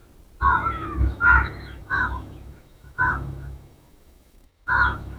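Crows cawing faintly: about half a dozen short caws in small runs, with a pause of over a second around the middle.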